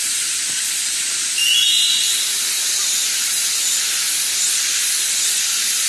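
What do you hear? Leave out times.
Forest ambience: a steady high hiss throughout.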